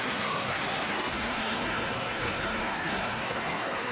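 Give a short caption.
Steady rushing of water: a river-sized spring gushing out of the rock and running off as a stream.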